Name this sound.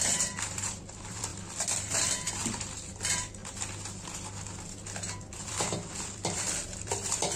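dried chillies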